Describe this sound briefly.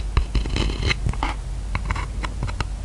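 Wooden money box handled close to the microphone: a small wooden piece tapping, clicking and scraping against the box's wood, with many light taps and a few short scratchy spells.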